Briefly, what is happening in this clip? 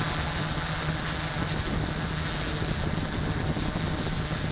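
X650 quadcopter's electric motors and propellers buzzing steadily, picked up by the camera on the craft itself.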